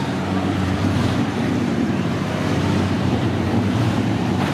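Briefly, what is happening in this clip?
Several demolition derby minivan engines revving hard, their pitch rising and falling again and again, with sharp metal crashes as the vans ram each other.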